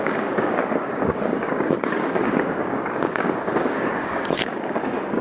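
Many fireworks going off at once: a steady, dense crackle of overlapping bangs and pops, with one sharper crack about four seconds in.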